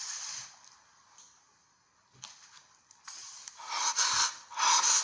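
Paper rustling as a thumb riffles through the pages of a thick booklet: a short hiss, a pause, then several rustling sweeps that get louder toward the end.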